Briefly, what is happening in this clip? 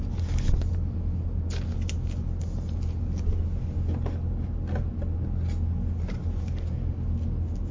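A trading card being slid into a plastic sleeve and holder: irregular short crinkles and scrapes of plastic and card, over a low steady hum.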